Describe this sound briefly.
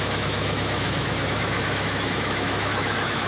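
Tractor-driven chaff cutter running while straw is fed into it: a steady engine drone mixed with the noise of the flywheel cutter and blower chopping and throwing straw.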